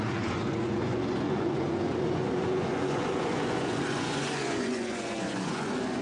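Race car engines running around the oval track, several engine notes overlapping, with pitches that fall about four and a half seconds in.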